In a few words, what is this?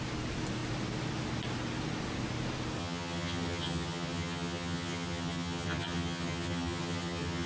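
drill pen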